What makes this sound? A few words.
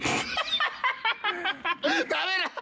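laughter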